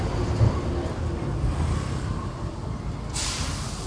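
Steady low rumble of outdoor street-market background noise, with a brief burst of hiss about three seconds in.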